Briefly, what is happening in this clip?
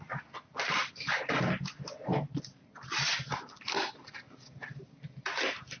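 A 2012-13 Panini Prime hockey card box being unwrapped and opened by hand: plastic wrapper crinkling and tearing, cardboard box opening and the foil-wrapped pack being lifted out, in irregular rustling bursts.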